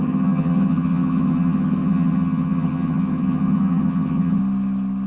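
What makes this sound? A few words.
car engine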